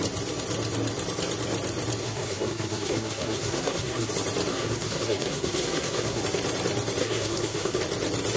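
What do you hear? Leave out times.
Sewing machine running steadily at a fast, even stitching rhythm as it sews a seam through layers of fabric and foam sponge.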